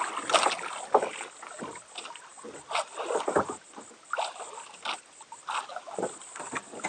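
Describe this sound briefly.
Water lapping and splashing against the hull of a small wooden boat in irregular bursts.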